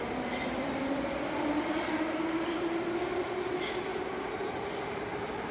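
Ezh3 metro train accelerating out of a station, its motors giving a slowly rising whine over a steady rumble that begins to fade near the end as the train enters the tunnel.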